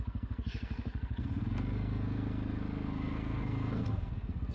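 ATV engine ticking over at idle, then throttled up about one and a half seconds in and held at higher revs for about two and a half seconds, dropping back to idle near the end. It is driving the quad backwards on slippery snow during a many-point turn.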